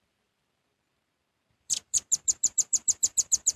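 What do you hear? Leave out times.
Velvet-fronted nuthatch (red-billed nuthatch) lure call: two sharp single chips.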